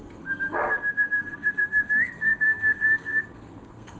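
A person whistling a long run of short, quick notes on one steady pitch, about five or six a second, with a brief upward flick about halfway. It is a whistle to call a dog over.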